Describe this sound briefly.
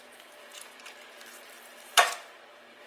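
Metal spoon scraping soft roasted squash flesh from its skin, with a few sharp clinks of the spoon against a glass bowl that rings briefly.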